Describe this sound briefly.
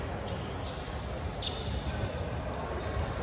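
Basketball sneakers squeaking a few short times on a hardwood gym floor, over the steady hum of a large hall.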